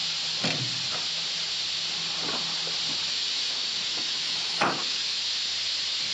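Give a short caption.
Lorry running.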